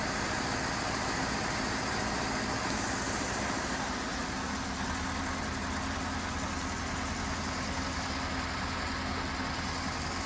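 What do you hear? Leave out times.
Excavator diesel engine running steadily, a constant low drone with a steady hum over it.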